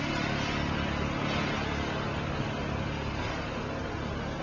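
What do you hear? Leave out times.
Steady city street traffic noise.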